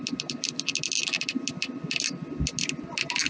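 Light, irregular clicking and ticking, in quick clusters around the middle, as a hot glue gun and a small craft-stick quadcopter frame are handled, with a soft bump near the end.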